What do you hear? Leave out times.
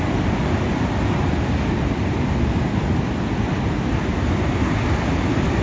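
Ocean surf breaking on a beach: a steady rush of rough waves and whitewash.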